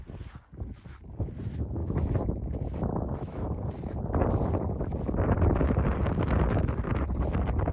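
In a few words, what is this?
wind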